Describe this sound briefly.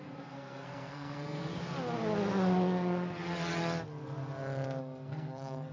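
A pack of folkrace hatchback race cars on a dirt track, engines revving hard.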